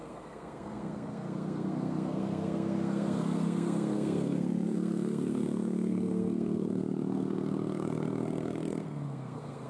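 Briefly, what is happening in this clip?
Jet airliner engines running.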